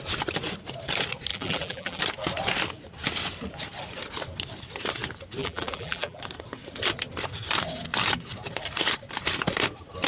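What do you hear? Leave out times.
Paper envelopes being torn open and crinkled by hand, with banknotes rustling as they are pulled out: irregular crackles and rustles throughout.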